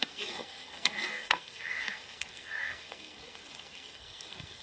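Sliced onions sizzling in hot ghee in an aluminium karahi, with a metal ladle scraping and knocking against the pan, the sharpest knock about one and a half seconds in. Three short honk-like calls come in between about one and three seconds in.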